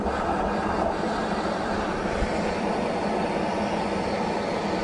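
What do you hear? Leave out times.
Handheld gas torch burning with a steady hiss as its blue flame plays on a brass-cased padlock, melting the lock's body.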